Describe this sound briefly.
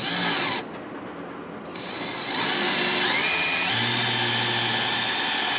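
Cordless drill driving a bolt to mount a sunshade bracket on a tractor fender.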